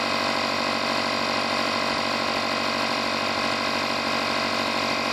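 Portable Easy Air air compressor running steadily with an even, unchanging motor-and-pump hum, pumping air into a water heater expansion tank to raise its pre-charge toward 65 psi.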